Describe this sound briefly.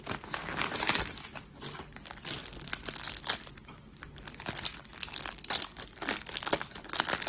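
Hands opening a hockey card pack: the paper wrapper and the clear plastic wrap around the cards crinkle and tear in many small, irregular crackles.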